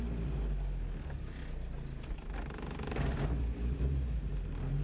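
The Datsun 510's swapped-in turbocharged KA24DET 2.4-litre four-cylinder engine runs steadily as the car is driven. Its note breaks up briefly near the middle, with a short rush of noise about three seconds in, then settles again.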